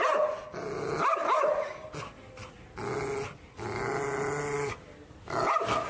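Dog barking and growling: sharp barks at the start, about a second in and near the end, with longer snarling growls in between.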